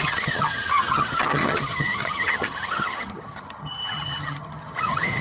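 Fishing reel drag squealing and clicking in uneven spurts as a hooked tarpon pulls line, quieter in the last couple of seconds.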